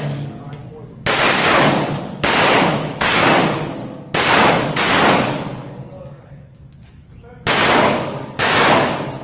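Pistol shots, about ten, fired in quick strings roughly a second apart with a pause of about two and a half seconds midway. Each shot rings out in a long echo off concrete walls.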